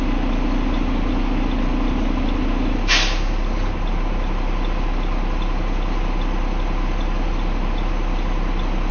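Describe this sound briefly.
Side-load garbage truck's engine running steadily as the truck drives.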